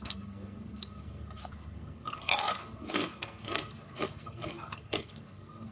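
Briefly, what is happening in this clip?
Close-miked eating-show sounds of fingers working rice and chicken curry on a steel plate: wet squishing with many sharp crackles and clicks.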